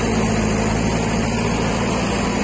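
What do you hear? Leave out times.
Diesel engines of a JCB 3DX backhoe loader and a tractor running steadily, a constant engine note without breaks.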